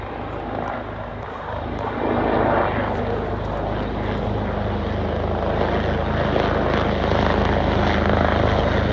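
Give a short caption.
Fire department helicopter approaching.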